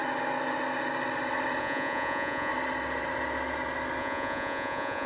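Sound-fitted OO gauge Class 55 Deltic model's small onboard speaker playing the recorded Deltic diesel engine sound as the locomotive pulls away, a steady engine drone. The speaker rattles as it vibrates on the circuit board, which the owner blames on the speaker itself.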